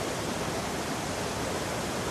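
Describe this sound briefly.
Umbrella Waterfall at Sajikot pouring down, a steady loud rush of falling water.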